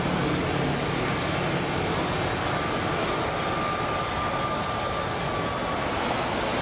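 Airbus A320 jet airliner just after touchdown, its engines making a loud, steady rush of noise as it rolls out and slows down the runway. A thin whine rides over it from about two and a half to five and a half seconds in.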